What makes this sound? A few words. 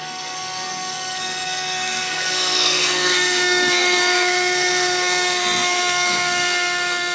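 model helicopter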